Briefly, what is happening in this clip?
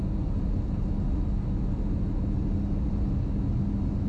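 Steady cabin noise inside an Airbus A320 descending on approach: a low rumble of engines and airflow.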